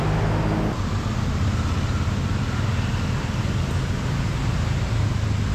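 A motor vehicle running: a steady low drone under an even rushing hiss, with a slight change in the drone about a second in.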